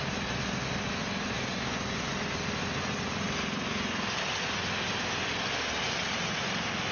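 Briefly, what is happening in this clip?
YGX2113 drum wood chipper, driven by a large electric motor, running with a steady loud mechanical drone, mixed with the diesel engine of a tracked excavator working beside it.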